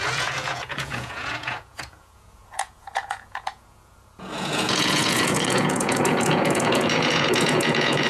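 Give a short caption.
Scattered plastic clicks and knocks as a toy lorry is handled and its side panels swung open.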